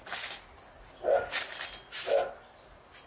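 A dog barking: three short barks about a second apart.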